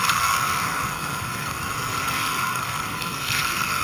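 Indoor ice hockey rink ambience: a steady noisy hum of the arena with faint skate and stick sounds, and two light clicks, one just after the start and one near the end.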